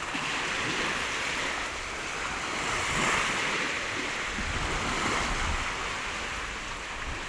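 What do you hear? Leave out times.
Small sea waves washing up and breaking in foam on a shallow shore.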